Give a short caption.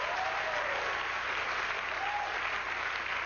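Live audience applauding steadily after a punchline, with a few voices whooping over the clapping.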